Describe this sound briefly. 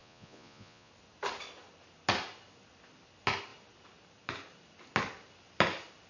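Basketball being dribbled on a concrete driveway.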